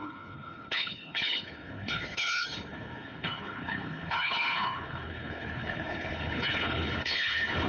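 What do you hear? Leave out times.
Sharp metal clanks, about seven, several leaving a ringing steel tone behind them: a truck wheel's steel lock ring and tyre lever being handled and knocked against the rim.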